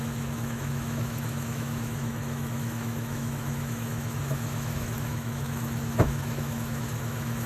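Squid simmering in adobo sauce in a pan: a steady bubbling hiss over a low steady hum, with one sharp click about six seconds in.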